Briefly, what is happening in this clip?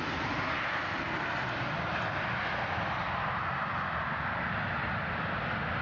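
jetBlue Embraer E190's twin turbofan jet engines as the airliner lands and rolls out on the runway.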